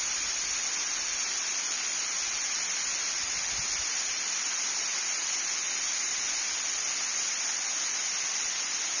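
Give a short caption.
Thin waterfall streaming and splashing down a mossy rock face: a steady, high-pitched hiss of falling water.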